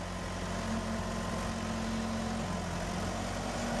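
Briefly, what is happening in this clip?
Ford 755A loader tractor's four-cylinder diesel engine running steadily, its pitch wavering up and down as the front loader raises and lowers the bucket.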